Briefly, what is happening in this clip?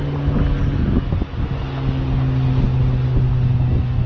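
A propeller aircraft's engine drones steadily overhead.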